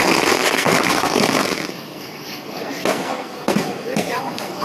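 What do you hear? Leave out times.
Consumer fireworks set off on the ground.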